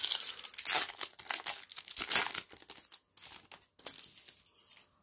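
Foil wrapper of a 2019 Panini Prizm football card pack being torn open and crinkled by hand: a dense run of crackling and tearing for about three and a half seconds, then a few sparser rustles that die away near the end.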